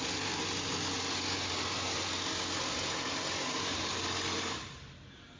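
A small motor running steadily, a low hum under a hiss, that cuts off about four and a half seconds in.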